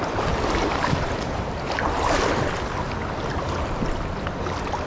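River water running over rocks, with a louder splash about two seconds in.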